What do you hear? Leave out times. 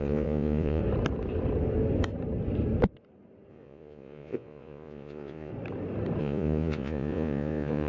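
Steady rain with sharp ticks of drops striking the camera and its microphone.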